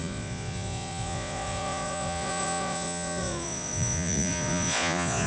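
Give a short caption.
Brushless electric motor and propeller of a homemade RC delta-wing plane whining steadily in flight.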